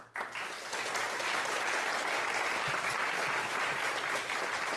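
An audience applauding: many hands clapping together, starting almost at once and swelling over the first two seconds, then holding steady.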